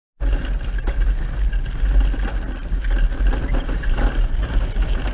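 Silence, then about half a second in, a pony team's driving carriage on the move: a continuous low rumble with scattered rattles and clicks from the carriage and harness.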